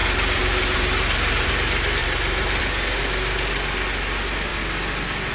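Massey Ferguson 7250 DI tractor's three-cylinder diesel engine idling steadily.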